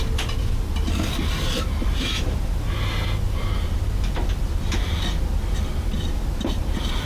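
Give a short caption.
A razor scraping and shaving the rough edges of a plaster of Paris mold, in short irregular strokes with a few light clicks.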